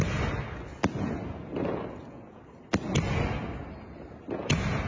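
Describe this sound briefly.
A 3-inch gold titanium willow fireworks cake firing its shells one after another.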